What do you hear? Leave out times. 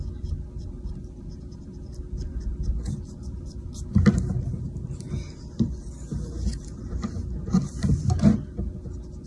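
Pencil eraser scrubbing over a painted plastic model part, lifting the paint off a hairspray undercoat to make chips.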